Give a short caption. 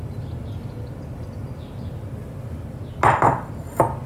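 Glass dishware clinking as filling is scraped from a mixing bowl into a glass baking dish: two quick sharp clinks and a third just after, each ringing briefly, over a low steady hum.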